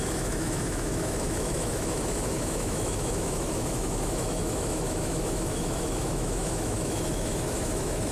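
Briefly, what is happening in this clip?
D80 combine harvester running steadily under load while harvesting soybeans, heard from inside the cab: a loud, even drone of engine and threshing machinery.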